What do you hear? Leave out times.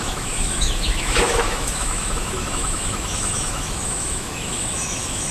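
Outdoor wetland ambience: a steady high-pitched insect drone.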